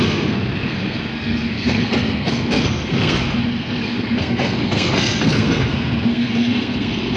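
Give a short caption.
Double-stack intermodal train's loaded well cars rolling past at trackside: a steady rumble of steel wheels on rail, with clicks and clacks as the wheels cross rail joints.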